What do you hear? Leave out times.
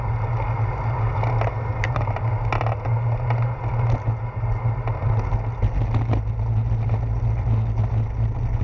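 Steady wind rumble and rolling road noise from a handlebar-mounted action camera on a bicycle riding over wet pavement.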